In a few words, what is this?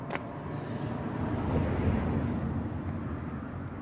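vehicle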